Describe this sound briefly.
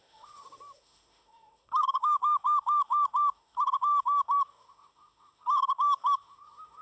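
Zebra dove (local perkutut) singing.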